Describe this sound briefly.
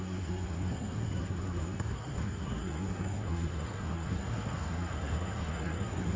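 Crickets and other insects chirring steadily at dusk over a low, steady rumble.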